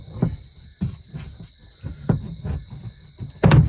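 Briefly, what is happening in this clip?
Irregular hammer blows on a metal house wall, knocking out a round hole for the stove pipe.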